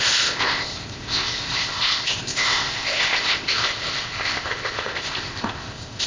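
Stiff tulle netting on a wreath rustling and crackling as the wreath is handled and turned over, then laid down on the work table near the end.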